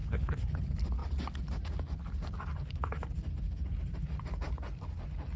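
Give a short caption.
A husky panting close to the microphone.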